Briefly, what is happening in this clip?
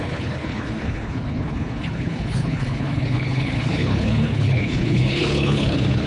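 Street traffic.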